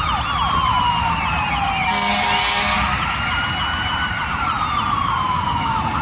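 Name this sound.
fire truck siren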